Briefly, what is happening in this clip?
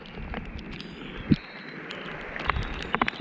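Heavy rain pattering, with a dense run of individual drop ticks. The sound changes abruptly several times.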